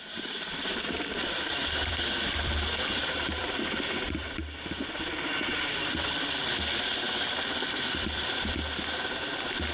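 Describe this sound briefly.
Helicopter rotor and engine noise heard from a rope slung beneath the helicopter during a SPIES extraction, with rotor downwash buffeting the microphone as the rider is lowered to the ground.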